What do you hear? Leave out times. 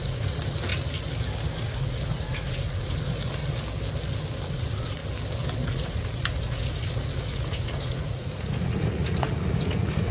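Breaded crappie fillets frying in oil in a disc-blade wok: a steady sizzle with scattered small pops of spattering oil.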